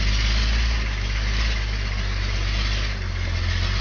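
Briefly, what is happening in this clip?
Engine of a GMC 6x6 army truck running under load as the firewood-laden truck crawls through deep snow on chained tyres.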